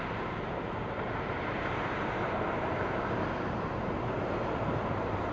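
Steady road traffic noise from vehicles on the street, a little louder from about two seconds in.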